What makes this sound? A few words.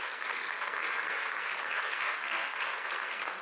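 applause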